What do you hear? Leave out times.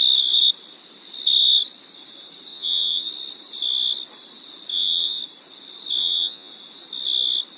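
Cricket chirping.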